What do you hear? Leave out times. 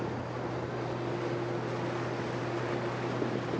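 Steady rushing noise over a constant low hum.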